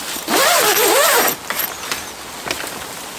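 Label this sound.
zipper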